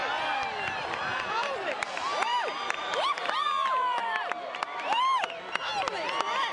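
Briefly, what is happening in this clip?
Large crowd of spectators cheering and shouting as racers run down a steep hill, with a steady babble of voices.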